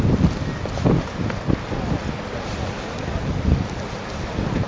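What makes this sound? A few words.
wind and waves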